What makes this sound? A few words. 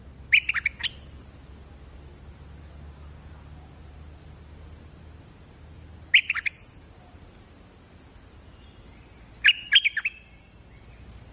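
bulbul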